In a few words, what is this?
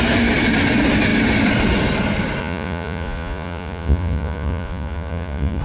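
train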